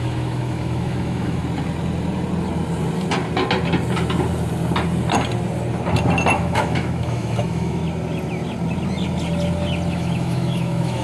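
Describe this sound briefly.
Diesel engines idling steadily.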